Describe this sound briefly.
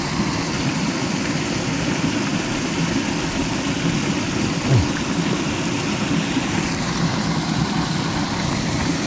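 Steady rushing of a mountain stream's water flowing over rocks.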